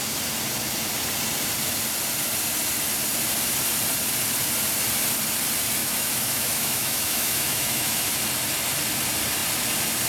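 SAD aerodynamic grain separator running steadily while calibrating wheat: a constant whir of its fan and electric motor, with the hiss of grain pouring down its chutes into the bags.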